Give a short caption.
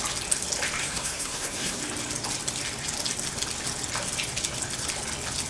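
Steady rain: a continuous hiss with many individual drops ticking through it.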